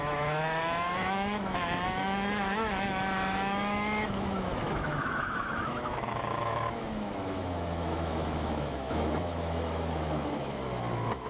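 Shifter kart's two-stroke engine at high revs, pitch rising and dipping, until the throttle shuts about four seconds in and the engine falls to a low, uneven note as the kart slows.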